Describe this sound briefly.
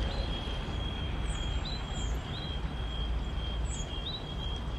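Low, steady rumble of distant vehicles, slowly fading, with scattered short high bird chirps.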